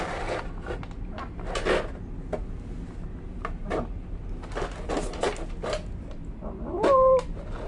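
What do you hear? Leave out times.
Tabby cat crunching dry cat food from a plastic bowl in bursts of quick clicky chewing.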